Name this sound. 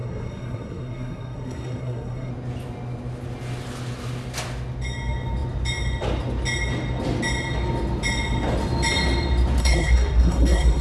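diesel locomotive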